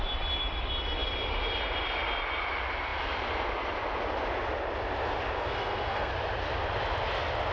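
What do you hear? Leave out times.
Jet engines of a United Boeing 777 landing.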